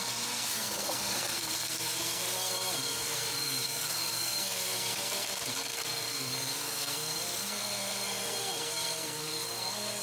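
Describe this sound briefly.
Upright vacuum cleaner running steadily on carpet, with a few short sharp clicks and rattles scattered through.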